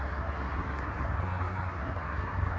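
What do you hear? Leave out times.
Steady outdoor rumble with a hiss over it.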